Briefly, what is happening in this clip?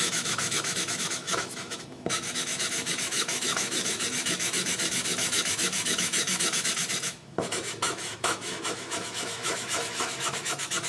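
A drawing tool scratching over paper in quick, repeated colouring strokes.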